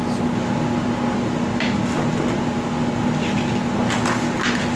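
Steady background hum throughout, with a few soft taps and rustles as the TV's plastic reflector sheet is handled and laid back over the LED backlight strips, about two seconds in and again near the end.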